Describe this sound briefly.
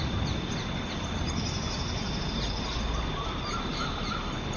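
Several birds calling over and over.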